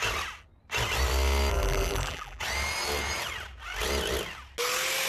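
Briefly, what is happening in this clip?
A power drill run in several short on-off bursts.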